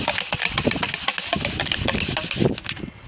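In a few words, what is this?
clicking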